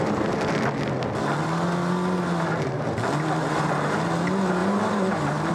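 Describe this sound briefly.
Stock car engine heard from inside the cockpit, revving up and dropping back over and over as the driver accelerates and lifts off, with a few short knocks from the car.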